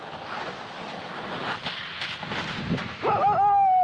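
Skis sliding and scraping on snow, then, about three seconds in, a dog's loud high whine lasting about a second, rising, held, and dropping away at the end.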